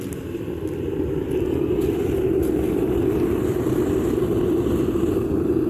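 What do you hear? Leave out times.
Propane weed-torch burner firing into a homemade metal-melting foundry.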